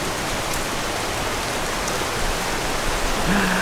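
Rain falling steadily, an even hiss that swells and eases a little.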